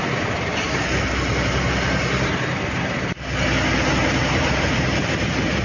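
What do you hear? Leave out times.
Ashok Leyland bus running on the road with a steady engine and road noise.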